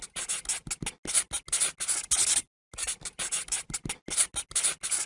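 Marker scratching out letters in quick short strokes, with a brief pause about halfway through before a second, similar run of strokes.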